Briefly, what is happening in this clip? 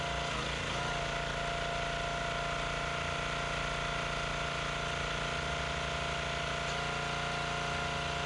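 Small gas engine of a Performance Built hydraulic log splitter running steadily.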